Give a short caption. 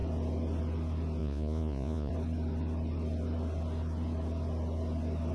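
Van's RV-6A light aircraft's piston engine and propeller droning steadily in flight, heard from inside the cockpit.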